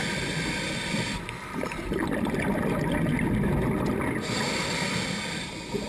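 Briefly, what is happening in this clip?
Scuba breathing through a demand regulator.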